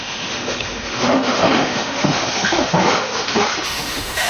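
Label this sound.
hair dryer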